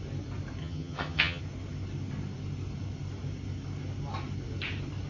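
Snooker balls clicking on the table: a pair of sharp clicks about a second in, the second the loudest, and two fainter clicks near the end, over a steady low hum.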